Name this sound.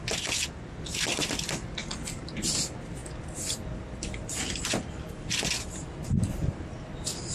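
rooster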